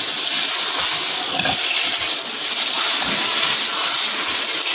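Marinated beef sizzling as it sautés in an oiled frying pan, a steady hiss with a few faint knocks of the spatula against the pan.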